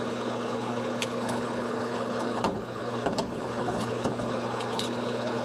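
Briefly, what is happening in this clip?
Electric motor of a Sunnen cylinder-honing machine running steadily with a constant low hum. A few light clicks from tools being handled sound over it.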